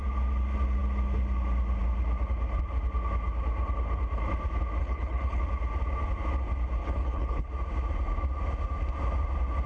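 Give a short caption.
Wind noise on the microphone of a bike-mounted camera as a road bike descends at high speed: a steady heavy rumble with a faint steady whistle above it.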